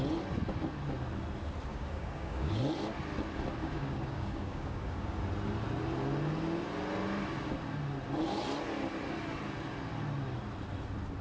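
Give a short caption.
Ford Crown Victoria LX Sport's 4.6-litre modular V8 exhaust, heard at the tailpipes, running and revved repeatedly. There are several quick blips that rise sharply and drop back, and a couple of longer, slower climbs and falls in revs, with the idle between them.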